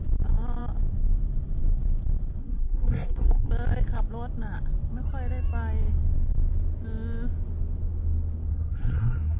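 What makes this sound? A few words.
cat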